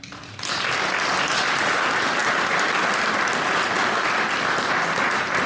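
Audience applauding, breaking out about half a second in: a dense, steady patter of many hands clapping.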